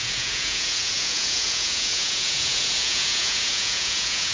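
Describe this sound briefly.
Steady loud hiss of steam blowing from the open cylinder cocks of Southern Railway 630, a 2-8-0 steam locomotive, as it creeps forward.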